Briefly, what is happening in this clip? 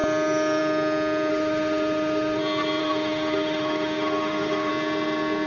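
CNC router spindle running and cutting the inside curve of an arched teak door frame.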